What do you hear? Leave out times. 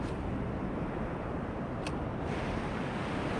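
Wind buffeting the microphone over steady surf and water washing across a shallow reef flat.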